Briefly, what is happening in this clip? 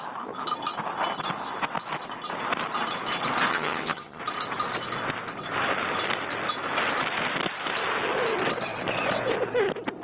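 A husky team pulling an ATV along a dirt track.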